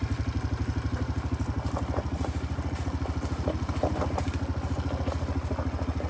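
Quad bike (ATV) engine running steadily with an even fast pulse, with a few light rattles.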